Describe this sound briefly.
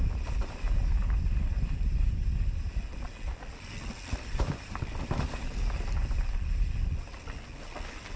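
Wind buffeting the GoPro's microphone on a mountain bike rolling along a trail, with scattered clicks and rattles from the bike and its tyres over the ground. The wind noise eases a few times and comes back.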